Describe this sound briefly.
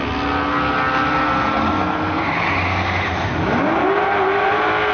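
Drag racing cars idling at the starting line.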